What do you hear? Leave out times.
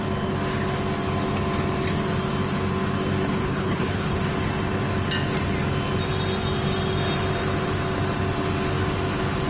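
A heavy diesel engine running steadily at idle, a low even drone, with a few faint clicks.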